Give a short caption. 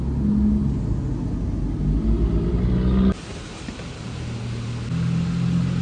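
Cars driving past one after another, lowered minivans among them, their engine notes rising and falling as they come up the road and pull away.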